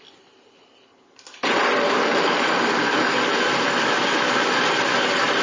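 Countertop blender starting up nearly one and a half seconds in and running steadily at full speed, blending a protein shake of milk, water, banana and protein powder.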